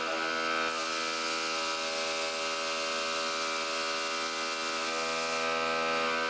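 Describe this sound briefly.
Compressed-air paint spray gun spraying, a steady hiss over the steady hum of the running air compressor.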